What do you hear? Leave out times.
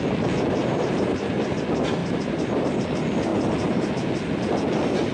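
Wind rushing over a phone's microphone on a fast bicycle descent.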